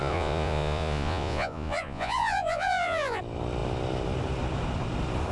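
Motorcycle engine running steadily on the road, its pitch slowly climbing as it gathers speed. Between about one and a half and three seconds in, several loud, high, wavering calls sound over it.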